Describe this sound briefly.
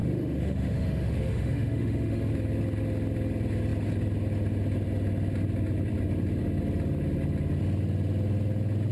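355 crate V8 of an IMCA sport modified race car, heard from inside the cockpit at practice speed on a dirt oval. The engine note rises and falls with the throttle and holds a steady pitch for long stretches between.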